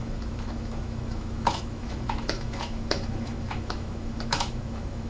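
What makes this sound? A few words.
computer clicks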